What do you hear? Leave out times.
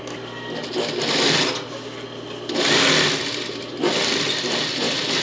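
Industrial Singer sewing machine stitching a waistband onto a skirt in three short runs.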